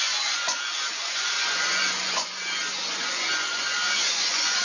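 Two sharp metal blows, about a second and a half apart, from a hammer striking a chisel held on red-hot steel on an anvil, over a steady hiss.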